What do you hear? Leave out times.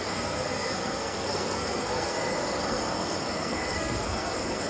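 Jet engines of taxiing airliners heard from a distance: a steady rushing hiss with a faint high whine that fades in and out.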